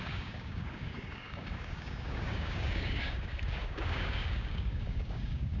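Wind buffeting the microphone over choppy sea water splashing around a jetski, with the wind growing louder about a third of the way through.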